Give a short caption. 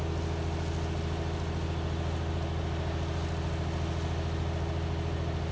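Boat engine running steadily, a constant low hum with no change in speed.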